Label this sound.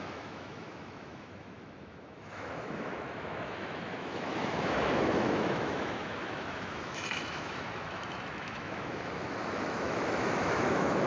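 ocean waves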